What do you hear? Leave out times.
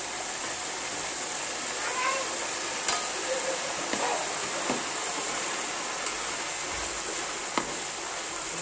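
Banana chips deep-frying in a large aluminium pan of hot oil, a steady sizzle as salt water is added, with a slotted spoon stirring and clinking against the pan several times.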